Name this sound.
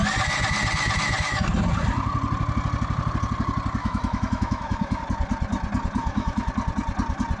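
small engine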